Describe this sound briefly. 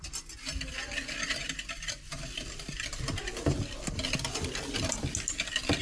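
Dough ingredients being stirred by hand in a bowl.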